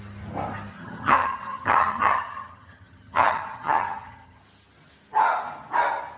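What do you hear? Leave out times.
A dog barking in play during a chase with another dog: about eight barks, mostly in quick pairs, with short pauses between the pairs.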